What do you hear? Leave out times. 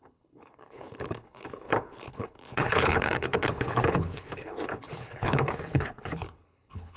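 Metal tools and parts clattering, scraping and rattling.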